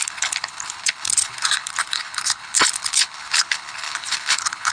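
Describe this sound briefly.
Irregular metal clicks and clinks as a wrench works on a Coleman Peak 1 gasoline stove and its small metal parts are handled and set down on an aluminium tray.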